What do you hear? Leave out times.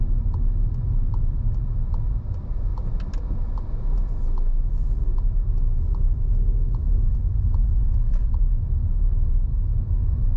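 Car being driven, a steady low rumble of road and engine noise.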